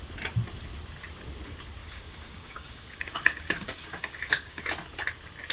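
A cat crunching dry food from a dish: faint, irregular crunching clicks that come thicker from about halfway through.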